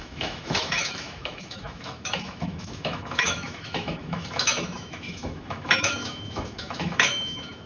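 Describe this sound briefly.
Dishes in an overhead drying rack and hanging kitchen utensils clinking and rattling as an earthquake shakes the room.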